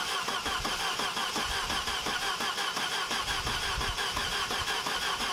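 Saab Viggen turbo four-cylinder engine being cranked on the starter motor in an even, steady rhythm without catching: no fuel is reaching the engine.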